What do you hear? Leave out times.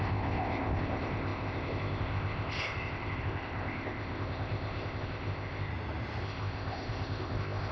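Freight train autorack cars rolling past: a steady rumble and clatter of steel wheels on rail.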